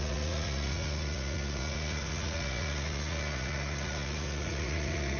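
John Deere 1025R compact tractor's three-cylinder diesel engine idling steadily just after a cold start, still cold. Its note drops slightly at the very start, then holds even.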